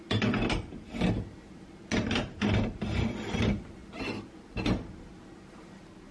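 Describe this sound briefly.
Metal kitchen parts, chiefly gas-hob burner caps and heads, being set down and fitted back in place. It makes irregular clicks, clinks and knocks, some single and some in short clattering runs.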